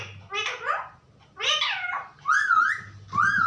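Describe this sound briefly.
Rose-ringed parakeet calling: about five short pitched calls, each rising and falling, the last two higher and louder.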